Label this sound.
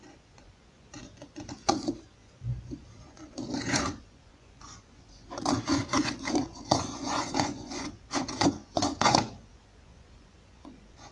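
scraping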